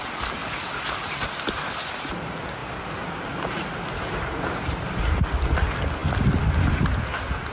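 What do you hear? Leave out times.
A hiker's footsteps walking steadily on a dirt trail strewn with dry fallen leaves.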